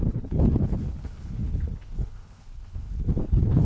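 Wind rumbling on the microphone, with a few faint knocks, easing off briefly a little past the middle.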